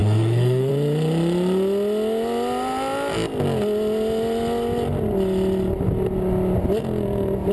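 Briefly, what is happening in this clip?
Audi R8 V10 GT's 5.2-litre V10 through an ARMYTRIX titanium performance exhaust, heard from close to the tailpipes while the car drives.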